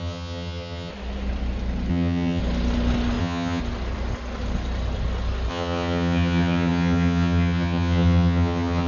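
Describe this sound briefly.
MAN TGX 26.640 tipper truck's 15.2-litre straight-six diesel running with its tipper body raised on the hydraulic cylinder.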